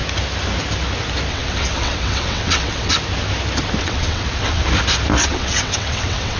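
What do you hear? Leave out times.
A few sharp knocks and clicks as a top box is set down and seated on a beehive.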